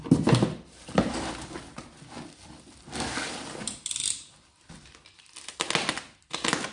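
Cardboard, packing tape and bubble wrap rustling, crinkling and tearing as a parcel is cut open with a utility knife and a tape-wrapped bundle is pulled out, in a run of irregular rustles and scrapes with a longer tearing sound about three seconds in.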